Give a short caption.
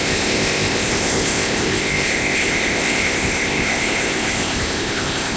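Dyson Supersonic hair dryer running steadily, a constant rush of blown air as it is worked through the hair.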